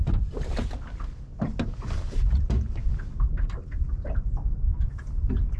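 Irregular knocks and thumps of footsteps and handling on a fishing boat's deck, over a constant low rumble.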